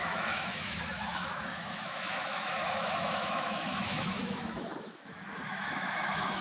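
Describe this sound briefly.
Highway traffic going by close at hand: engines of buses, trucks and cars with tyre noise on the road, swelling each time a vehicle passes.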